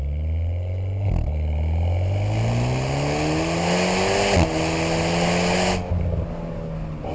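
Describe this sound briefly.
Alpine A110's 1.8-litre turbocharged four-cylinder through a QuickSilver Sound Architect aftermarket exhaust, heard from inside the cabin, accelerating hard through the gears.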